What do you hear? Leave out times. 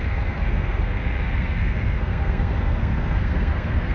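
A heritage diesel locomotive's engine running steadily with a heavy low rumble.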